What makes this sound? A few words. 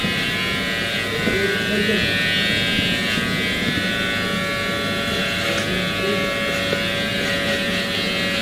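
hair clipper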